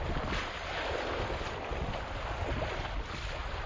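Rushing white water of small grade-one rapids around a kayak, with splashes from paddle strokes and waves. Wind buffets the bow-mounted microphone.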